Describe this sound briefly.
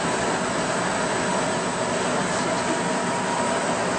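Vertical double disc grinder running: a steady, unchanging machine drone with a few faint held tones.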